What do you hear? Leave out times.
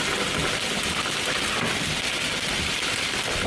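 Food frying in pans on the stove: a steady sizzle full of small crackles, with a few soft utensil knocks.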